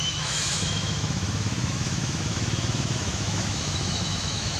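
A motor vehicle engine running off-screen: a low, steady rumble.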